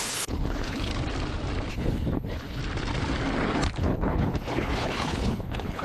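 Wind buffeting the microphone of a mountain bike's helmet or handlebar camera on a fast downhill run, a dense, continuous rumble with scattered knocks and rattles from the bike over rough ground. It starts suddenly with a short burst of hiss about a second long.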